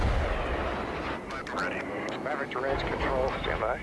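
Fighter jet passing low and fast: a loud rush of jet noise that starts suddenly, is loudest at first, then carries on as a steady roar, with voices over it from about the middle.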